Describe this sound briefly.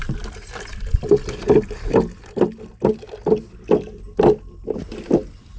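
A series of knocks: a few scattered ones early.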